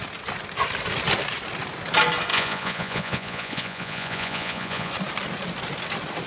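Footsteps on wet, muddy ground: an irregular patter of clicks and crackles, with a brief louder burst about two seconds in.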